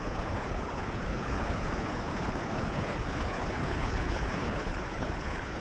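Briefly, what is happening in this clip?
Steady rush of wind buffeting the microphone of a camera mounted on a moving motorcycle.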